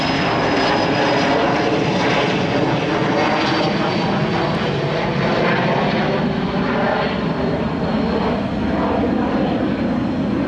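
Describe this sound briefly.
Small twin-engine business jet taking off, its rear-mounted jet engines at takeoff power through the roll and lift-off.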